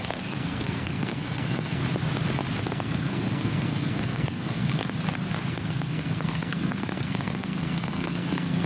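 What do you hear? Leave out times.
Steady rain falling on the ground and leaves, an even hiss packed with small drop hits.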